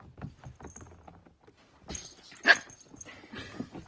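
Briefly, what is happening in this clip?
Two puppies play-wrestling on a hardwood floor: scuffling and the tapping of paws and claws.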